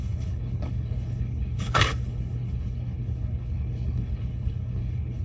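Steady low background hum, with a couple of faint clicks and one sharper clack a little over one and a half seconds in: rocks being handled in a plastic container of water.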